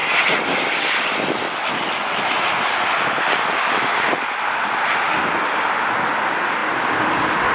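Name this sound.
airplane engine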